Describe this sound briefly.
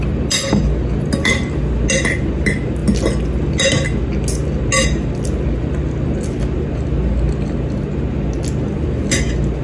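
Metal spoon clinking and scraping against a pan as food is scooped up.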